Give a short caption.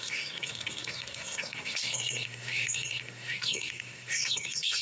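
Several small birds chirping and twittering at once, a dense, busy chorus of short high calls.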